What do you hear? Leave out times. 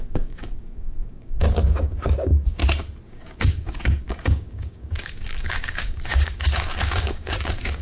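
Foil trading-card pack wrapper and plastic card sleeves crinkling and tearing in the hands as a pack is opened and cards are handled, in irregular bursts with small clicks.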